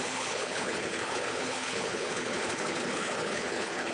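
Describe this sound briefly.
Electric hand mixer with twin beaters running steadily, whisking cake batter in a plastic bowl.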